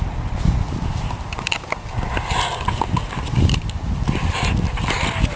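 An English Pointer biting and chewing a wooden stick: irregular clicks and crunches of teeth on wood, thickening from about one and a half seconds in, over a steady low rumble.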